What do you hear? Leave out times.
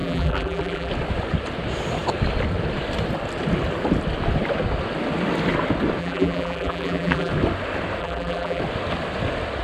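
Steady rush of shallow creek water running over riffles around a kayak, with wind buffeting the camera microphone.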